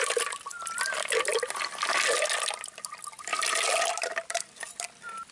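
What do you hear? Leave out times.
Live snails and their water being poured from a bowl into a clay pot of water: two short splashes.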